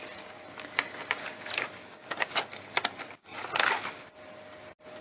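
Craft materials being handled by hand: irregular crinkling and rustling with light clicks and taps, loudest about one and a half and three and a half seconds in.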